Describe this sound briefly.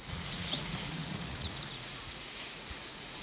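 Steady high-pitched chirring of insects, with irregular low thumps and rumbles close by.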